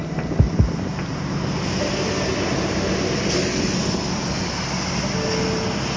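Road noise from a moving two-wheeler on a wet road: a steady engine and wind rush, with a couple of low thumps just under a second in. The traffic noise swells from about two seconds in as trucks go by.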